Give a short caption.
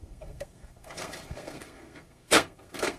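Plastic paper tray of an HP laser printer being pulled out of its slot: several short sliding scrapes with sharp clicks as it comes free.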